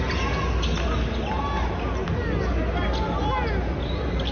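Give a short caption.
Live basketball heard from the arena stands: the ball bouncing on the hardwood court and short sneaker squeaks over steady crowd chatter.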